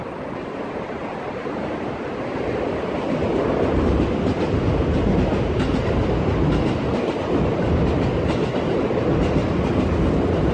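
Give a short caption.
A train running on an elevated railway viaduct.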